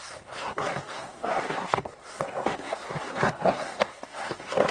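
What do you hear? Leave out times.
Knife blade scraping along the inner face of a sheet of winter birch bark in repeated, irregular strokes.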